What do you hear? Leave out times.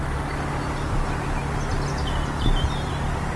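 Small birds chirping and singing over a steady low hum.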